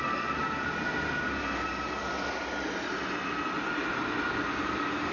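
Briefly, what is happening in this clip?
German fire brigade emergency vehicle sirens (Martinshorn) sounding as the vehicles drive off.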